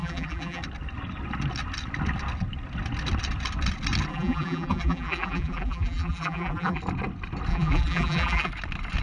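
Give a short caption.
Wind buffeting the microphone, with water splashing and sloshing around a capsized Hobie Cat 16 catamaran.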